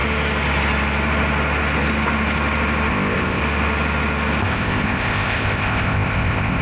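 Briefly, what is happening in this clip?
Mitsubishi excavator's diesel engine running steadily under load as the boom and bucket dig mud from a ditch.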